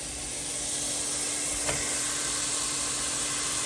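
Chopped onion, tomato, garlic and ginger sizzling in oil in a pot, a steady hiss, with one light knock about two seconds in as raw chicken pieces go into the pot. A faint steady hum runs underneath.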